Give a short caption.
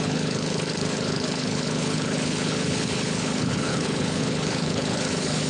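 A steady mechanical drone, like a small engine running, with a fine rapid pulsing that holds throughout.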